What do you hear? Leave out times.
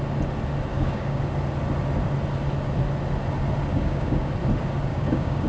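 Motorhome driving at highway speed, heard from inside the cab: steady engine and road noise with a constant hum.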